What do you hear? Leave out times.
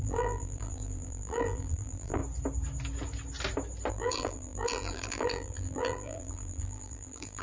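A dog barking in short, repeated yaps in the background.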